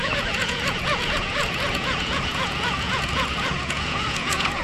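Baitcasting reel cranked fast to retrieve a jig, its gears whirring in a rapid, even pulsing.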